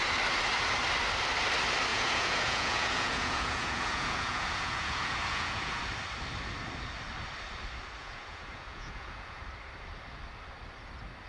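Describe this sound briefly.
A train passing at high speed.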